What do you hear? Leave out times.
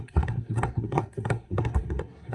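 Fingers drumming fast on a tabletop: a rapid run of taps and thunks in two long spells.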